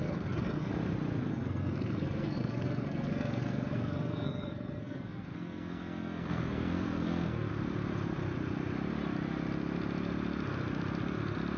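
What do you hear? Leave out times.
Rusi Korak 110 motorcycle engine running steadily while riding in traffic.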